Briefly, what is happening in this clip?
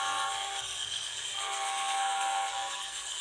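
ESU LokSound 5 sound decoder in an H0 model of a GE Dash 9 diesel locomotive sounding its multi-note air horn through the model's loudspeaker.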